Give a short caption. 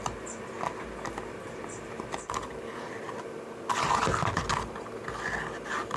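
Leather and hand tools being handled at a workbench.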